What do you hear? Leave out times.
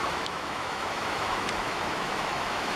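Steady rush of runoff water from a small waterfall cascading down a gravel embankment and splashing over rocks.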